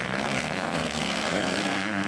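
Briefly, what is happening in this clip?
Motocross bike engines revving up and down repeatedly as they ride the track.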